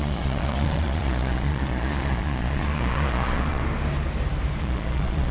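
Steady, loud low rumble of vehicle and road noise.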